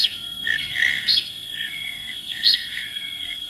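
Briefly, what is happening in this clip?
Small birds chirping.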